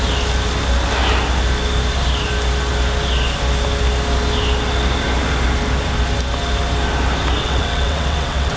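Outdoor ambience: a steady low rumble with a faint, steady high hum, and a short high chirp that falls in pitch, repeated about once a second.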